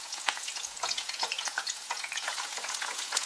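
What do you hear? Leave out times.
Batter-coated acacia flower clusters deep-frying in hot oil.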